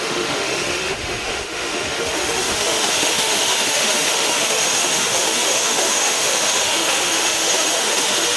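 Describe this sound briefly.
Jet engines of a Boeing 737 airliner running as it rolls along the runway and taxis: a steady rush of engine noise with a thin high whine.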